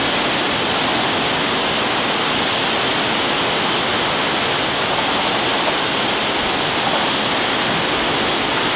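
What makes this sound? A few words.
rain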